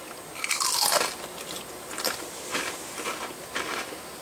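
A Pringles Ranch potato crisp being bitten and chewed: one loud crunch about a second in, then softer crunches of chewing about twice a second.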